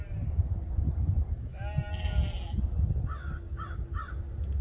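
Newborn lamb bleating: two high, wavering bleats, one right at the start and a longer one about two seconds in. Three short, harsher calls follow a second later, over a steady low rumble.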